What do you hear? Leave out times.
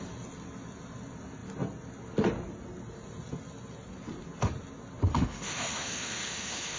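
A few sharp metal knocks and scrapes as a utensil works against the automatic wok's steel drum.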